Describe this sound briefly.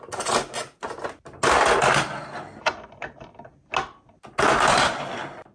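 Toys and their packaging being handled: irregular clicks and taps, with several short bursts of rustling.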